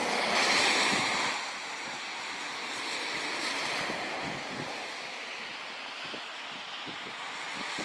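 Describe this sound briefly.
Gusting wind.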